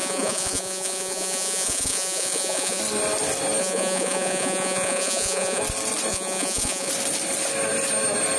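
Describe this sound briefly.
Stick vacuum running steadily with a high motor whine as it sucks up a crunchy mix of confetti and glitter from carpet. The pieces crackle and rattle as they go up into the vacuum.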